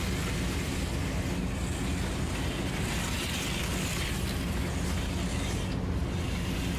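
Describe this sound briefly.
Auto World 4 Gear HO-scale slot cars running laps on a plastic track: a steady electric whir with a rising hiss each time a car passes close by, a few times over.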